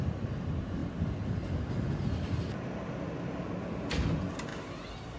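Interior of an R160 subway car running as it slows into a station, then a sharp door thunk about four seconds in as the doors open.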